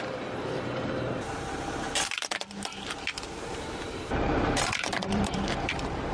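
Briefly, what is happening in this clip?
A car tyre rolling over and crushing small plastic toys and objects on asphalt.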